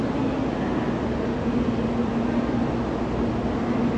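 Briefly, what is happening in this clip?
Shinkansen station platform ambience.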